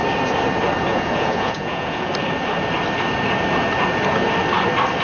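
H0-scale model of an ST44 diesel locomotive hauling freight wagons past, running with a steady mechanical diesel-engine sound. A regular beat of about four to five strokes a second comes up near the end as it draws closer.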